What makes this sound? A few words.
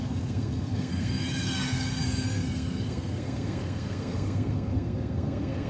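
freight train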